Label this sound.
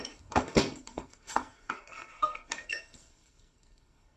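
handling noise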